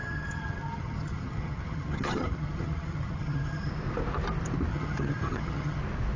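Knocks and clicks of a fuel filter canister being handled and fitted into its mounting bracket: one louder clatter about one and a half seconds in, then a few lighter clicks, over a steady low rumble.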